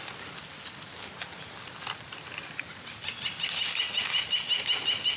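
A cricket chirping in a short regular run of about five chirps a second, starting about halfway through, over a steady high background drone.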